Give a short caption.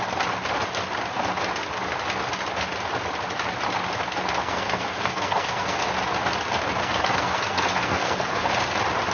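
Rain falling on asbestos-cement (fibre-cement) roof sheets, heard from inside under the roof.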